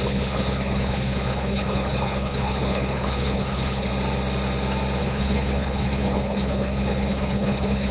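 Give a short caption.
A 25-horsepower LS compact tractor's diesel engine idling, a steady low drone at an even pitch.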